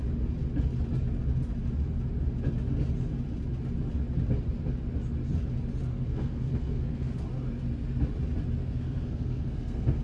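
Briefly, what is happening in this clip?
A Class 108 diesel multiple unit running along the line, heard from the driver's cab: the steady drone of its underfloor diesel engines and wheels on rail.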